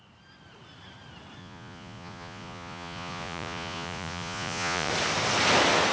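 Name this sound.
ocean waves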